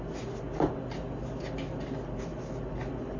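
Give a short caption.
Hands working bread dough: soft rubbing with scattered light taps and clicks.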